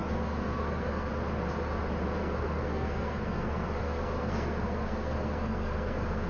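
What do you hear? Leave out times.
A passenger train of stainless-steel coaches rolling slowly into the station on the next track, a steady rumble with a low hum and a few faint clicks.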